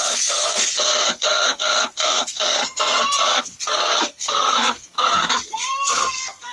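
Brown hens clucking as they scratch and peck through dry leaves and litter: a quick, even run of rustling strokes about three a second, then a few short rising calls near the end.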